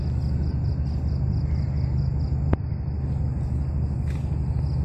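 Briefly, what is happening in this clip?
Crickets chirping in a rapid, even pulse over a loud, steady low hum.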